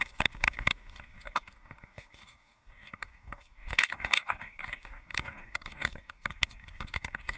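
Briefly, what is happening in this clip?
Rapid, irregular clicking and rattling from a GoPro in its dog-harness mount, jostled with each step as the dog walks and trots.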